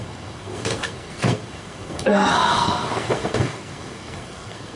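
Playing cards being laid down on a cloth-covered table: a few soft taps, the sharpest about one and a half seconds in. A player's short wordless voice follows a little after two seconds, with a few light taps after it.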